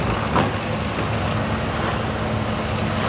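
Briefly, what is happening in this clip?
Lifted off-road 4x4 engine running at low revs while crawling over boulders, with a few sharp knocks as it works over the rocks.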